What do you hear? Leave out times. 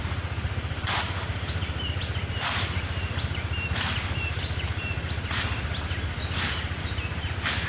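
A blade slashing through thick grass and weeds.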